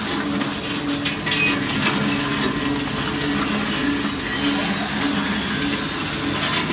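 Enerpat scrap metal shredder running, its rotary disc cutters tearing metal wire mesh: a humming drone that swells and fades every second or so, with frequent sharp metallic snaps and clinks as the wires break.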